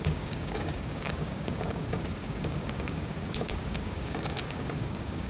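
Small plywood model-kit parts clicking as they are pressed into place by hand on a plywood pulley: a sharp click about a quarter second in, two close clicks a little past halfway, and a few softer taps between.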